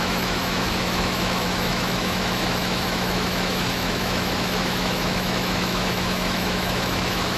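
Inside a Santiago Metro NS-74 rubber-tyred train car while it runs: a steady rush of running noise with a constant low hum underneath.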